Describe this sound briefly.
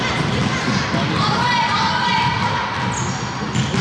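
Basketball bouncing repeatedly on a hardwood gym floor amid indistinct voices, echoing in a large hall.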